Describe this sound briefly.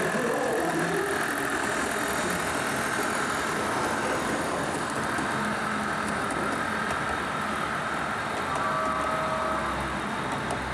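HO scale model freight train led by Illinois Central Gulf diesels rolling past: a steady whir of the locomotive motors and wheels on the rails, with faint light clicks.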